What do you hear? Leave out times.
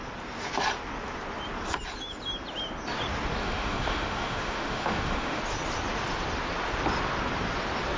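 Kitchen knife dicing tomatoes on a wooden cutting board.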